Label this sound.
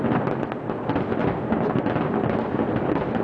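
fireworks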